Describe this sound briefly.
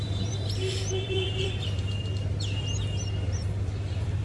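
Rescued baby birds peeping: short high chirps in runs of three or four, over a steady low hum.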